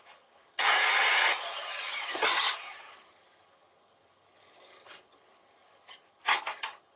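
Steel being worked by hand at a metal workbench: a harsh scraping of metal lasting about a second and a half, with a falling whine at its end, then a couple of sharp metal knocks. Near the end comes a quick run of sharp metallic clicks.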